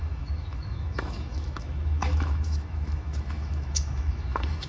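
Tennis ball struck by rackets and bouncing on a hard court during a rally: a series of sharp pops a second or so apart, the loudest about two seconds in, over a steady low rumble.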